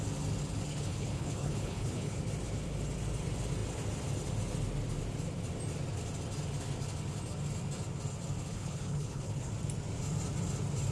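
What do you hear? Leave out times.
Self-cooking rice noodle extruder running steadily: a constant low mechanical hum with a high hiss over it as the noodles feed out.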